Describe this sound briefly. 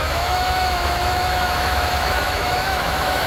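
Battery-powered chainsaw cutting into a thick log: a steady electric motor whine that sags in pitch as the chain bites into the wood.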